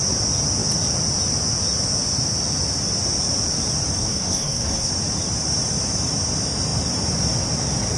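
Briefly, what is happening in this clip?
Insect chorus giving a steady, unbroken high-pitched drone, over a low rushing background noise.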